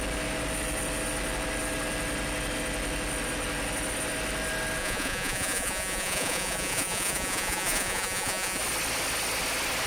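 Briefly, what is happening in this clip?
Helicopter turbine engine and rotor running steadily, heard loud from inside the cabin: a dense, even noise with a thin high turbine whine over it.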